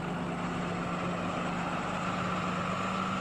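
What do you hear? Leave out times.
2004 Case IH MXM155 Maxxum tractor's 153 hp CNH diesel engine running as the tractor drives.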